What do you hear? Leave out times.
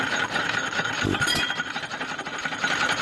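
Restored Japy single-cylinder stationary engine running on its hit-and-miss governor.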